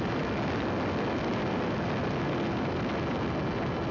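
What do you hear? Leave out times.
Heavy wind rush over the onboard camera's microphone on a home-made RC Su-27 model jet in flight, with the motor's steady drone underneath.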